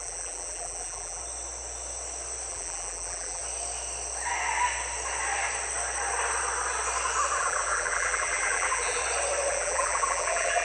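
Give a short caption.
Birds calling over a steady high insect drone.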